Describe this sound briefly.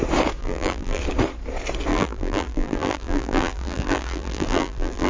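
Close-miked crunching and chewing of a mouthful of shaved ice coated in milk powder.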